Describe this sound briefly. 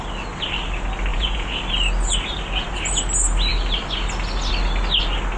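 Small garden songbirds chirping and twittering, many short high calls one after another, over a low steady rumble.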